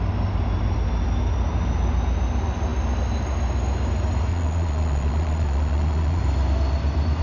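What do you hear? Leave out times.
Metrolink diesel locomotive approaching with its train. After a quieter train rumble.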